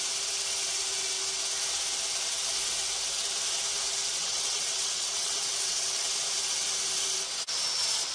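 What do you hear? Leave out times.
Old single-speed Black & Decker electric drill running with its trigger locked on, spinning a cup wire brush while a head bolt is held against it to scrub the muck out of the threads: a steady motor hum over the brushing noise.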